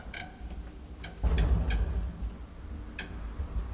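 Old modernised elevator giving several sharp metallic clicks, with a heavier clunk and low rumble a little under one and a half seconds in.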